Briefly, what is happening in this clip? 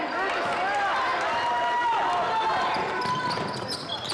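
Basketball being bounced on a gym's hardwood floor.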